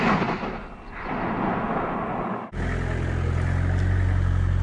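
The loud, rolling echo of a rifle shot dying away, then a vehicle engine running steadily with a low hum from about three seconds in.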